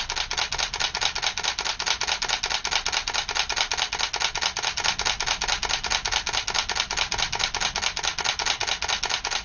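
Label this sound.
camera shutter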